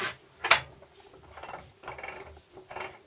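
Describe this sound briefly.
Land Rover Series 3 gearbox being turned over by hand.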